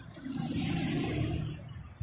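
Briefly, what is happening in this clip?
A road vehicle passing close by.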